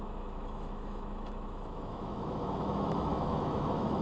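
A truck's engine running, heard from inside the cab as a steady low drone. It grows louder about halfway through.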